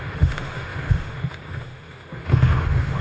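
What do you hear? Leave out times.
Whitewater kayak running a river.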